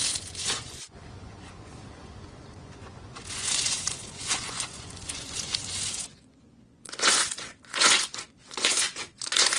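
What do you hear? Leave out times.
Hands playing with slime.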